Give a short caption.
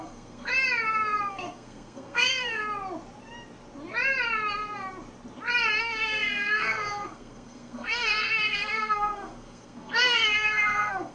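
A person imitating a cat's meow, over and over.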